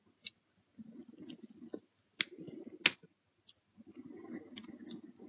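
Small plastic clicks and soft rubbing as fingers handle a plastic action figure and fit its lightsaber hilt to the belt clip; two sharper clicks about two seconds in.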